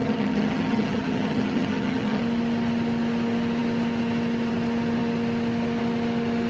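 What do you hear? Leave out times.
Large Cummins diesel generator set running steadily at constant speed, a loud even engine drone with a steady hum, on a test run after a new air circuit breaker was fitted.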